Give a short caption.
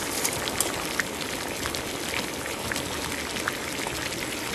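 Salted water at a rolling boil in a steel stockpot with spaghetti cooking in it: a steady bubbling with small pops.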